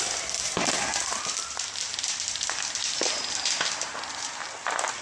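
Consumer fireworks going off: a ground fountain spraying sparks with a rapid run of sharp crackling pops and a louder bang about a second in. The crackles thin out and grow quieter toward the end.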